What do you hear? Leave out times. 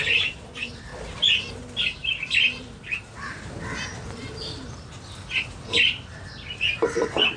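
A cage of parrots calling, with many short high chirps and squawks throughout.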